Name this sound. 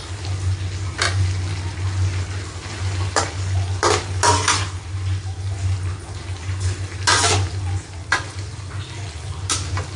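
wok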